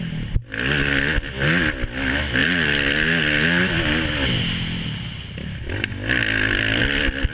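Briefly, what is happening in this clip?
Dirt bike engine under race throttle, heard from a helmet-mounted camera, repeatedly revving up and dropping as the rider shifts and rolls off. There are a few brief cuts in the throttle along the way, along with wind and track noise.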